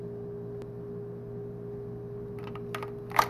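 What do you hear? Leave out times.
Plastic Lego bricks clicking as a Lego Skorpion vz. 61 replica is handled.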